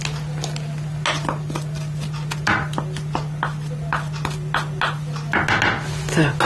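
Metal garlic press squeezing garlic cloves over a glass bowl: scattered sharp clicks and light knocks from the press, with a quick run of taps about five and a half seconds in. A steady low hum runs underneath.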